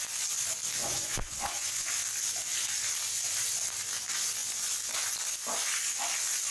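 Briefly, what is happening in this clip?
Paneer cubes shallow-frying in hot oil in a non-stick pan.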